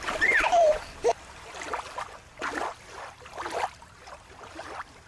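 A short whistle-like tone gliding downward and a single click in the first second or so, then water sloshing and swirling in irregular swells.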